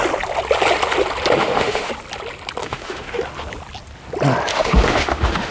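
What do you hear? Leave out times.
Water splashing and sloshing in irregular bursts as a hooked redfish thrashes at the surface beside the skiff during the fight.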